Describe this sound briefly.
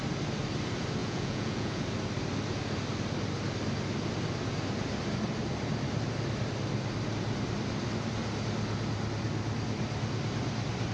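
Diesel locomotive engine running steadily, a constant low hum under an even hiss, with no change in speed.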